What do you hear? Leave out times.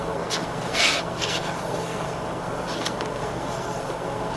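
Cotton-gloved hands turning a page of a stone-paper sketchbook and brushing over the paper: a handful of soft rustles and rubs.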